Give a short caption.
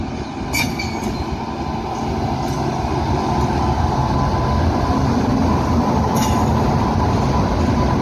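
WAG-9 electric locomotive and its freight wagons rolling past on the rails, the rumble building as it nears, with a thin whine as the locomotive approaches.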